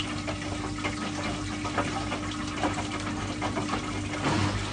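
Hoover front-loading washing machine tumbling its wash on a short refresh cycle: water sloshing and splashing in the drum over a steady motor hum. About four seconds in, the hum's tone breaks off briefly as the sloshing swells.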